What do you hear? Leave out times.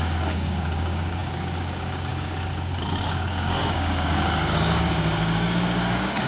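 Tractor engines running while working. First a small tractor churns through flooded mud.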